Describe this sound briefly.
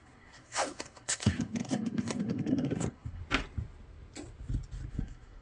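Blue painter's tape being pulled off the roll, torn and pressed down by hand.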